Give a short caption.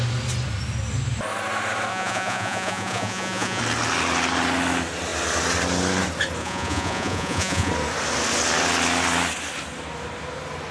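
Turbo-diesel racing trucks' engines passing on a circuit, their pitch rising and falling as they accelerate and change gear, with repeated bursts of hissing.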